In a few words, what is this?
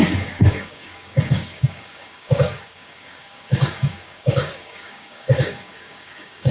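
computer mouse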